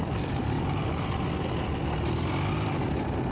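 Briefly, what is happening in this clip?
Ural sidecar motorcycle's flat-twin engine running under way.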